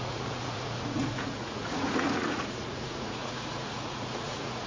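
Soy milk being scooped with a metal scoop and poured into a stainless steel pot, a soft liquid splash about two seconds in, over a steady background hiss and low hum.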